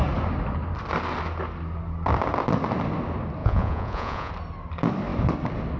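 Fireworks display: aerial shells bursting in a string of sharp bangs every second or so, over a crackling hiss from the glittering stars.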